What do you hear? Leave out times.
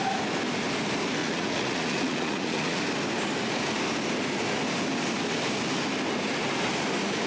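A diesel-hauled grain train running through at speed.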